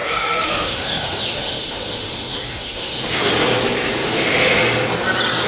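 A flock of sheep bleating, several overlapping calls, the loudest right at the start and more near the end, with a steady hiss joining about three seconds in.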